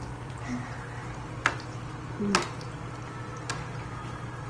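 Three sharp clicks or knocks, about a second apart, the middle one loudest, over a steady low hum.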